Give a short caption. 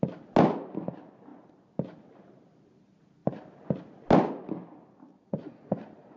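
Handgun shots fired on an outdoor range: about ten sharp reports, unevenly spaced, each with a short echo trailing off.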